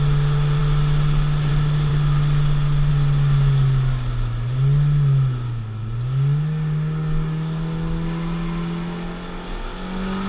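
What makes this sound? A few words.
car engine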